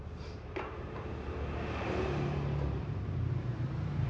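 A sharp knock under a second in, then an engine running with a steady low hum that grows louder about two seconds in.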